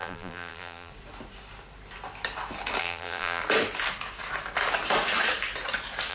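A small cardboard gift box being unfolded and pulled open by hand: rustling, scraping and crackling of the packaging, getting louder and busier about halfway in, with one sharp snap near the middle.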